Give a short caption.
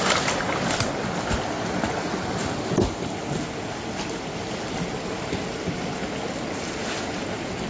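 Steady rushing of a shallow rocky stream.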